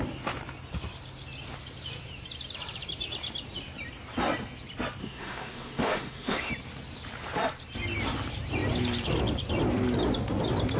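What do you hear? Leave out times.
Lit fire-juggling torches knocking softly into the hands as they are caught, over a steady high insect trill.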